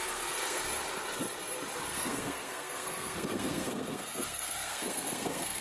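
Giant-scale RC Bell AH-1 Cobra model helicopter's turbine engine running with a steady high whine, over the noise of its two-blade main rotor as it flies low. Irregular low rumbling gusts come and go through the middle.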